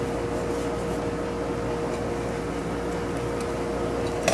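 Electric blower on a coke forge running steadily, a constant whir with a steady hum, keeping the fire hot. A short knock near the end.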